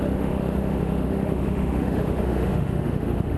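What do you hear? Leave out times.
Motorcycle engine running as the bike is ridden along a lane.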